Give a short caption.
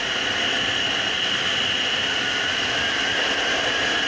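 Suzuki GSR750's inline-four engine running on the move under steady wind roar.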